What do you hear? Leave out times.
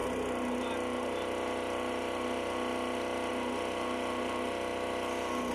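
Small gasoline engine of a truck-mounted water pump running steadily under load, with water hissing out of a fire-hose nozzle.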